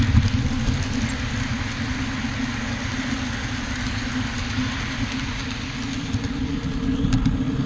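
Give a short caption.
Ride-on backyard railroad train running along the track: a steady low motor hum over the rumble of wheels on rail, with a few louder bumps.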